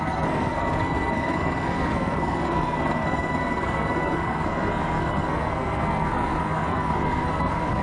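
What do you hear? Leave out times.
British Rail Class 46 'Peak' diesel locomotive D182's Sulzer twelve-cylinder engine idling at a standstill.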